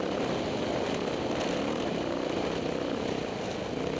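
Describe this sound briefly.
KTM 620 LC4 single-cylinder four-stroke motorcycle engine running steadily under load as the bike rides across sand.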